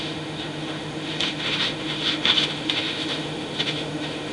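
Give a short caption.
Scissors cutting through paper pattern sheets: faint, irregular snips and scratchy paper sounds.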